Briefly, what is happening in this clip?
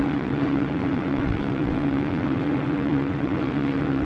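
Steady hum: one constant low tone over an even hiss, with no change in level.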